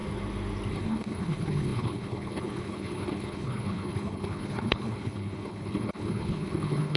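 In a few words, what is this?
machine hum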